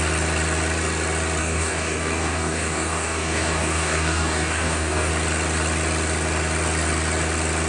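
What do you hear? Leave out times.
John Deere 1025R compact tractor's three-cylinder diesel engine running steadily while its front blade pushes snow.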